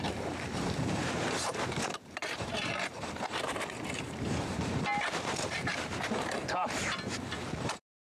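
Steel shovel digging and scraping in rocky, gravelly soil, with many rough scrapes and knocks of the blade against stones. The sound cuts off abruptly about eight seconds in.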